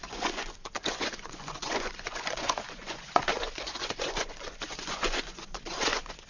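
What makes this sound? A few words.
footsteps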